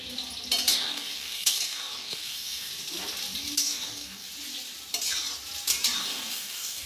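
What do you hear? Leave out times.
Chopped onions sizzling in hot oil in a steel kadhai, stirred with a metal spoon that scrapes the pan.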